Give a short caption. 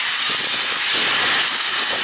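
Steam locomotive LNER Peppercorn A1 Pacific No. 60163 Tornado blowing steam from its open cylinder drain cocks as it starts away: a loud, continuous hiss that surges and eases.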